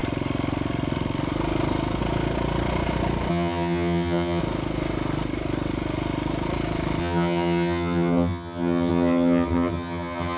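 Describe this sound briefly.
Husqvarna FE350's 350 cc single-cylinder four-stroke engine pulling the bike along a dirt trail.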